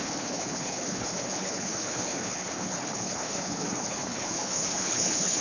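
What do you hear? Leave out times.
Nut chopping machine running steadily, its motor, rolling knives and vibrating sieves making a constant mechanical hum and hiss.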